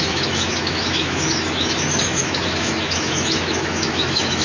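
A mixed flock of caged finches (Gouldian, star and Bengalese finches) chirping, many short, high chirps overlapping without pause.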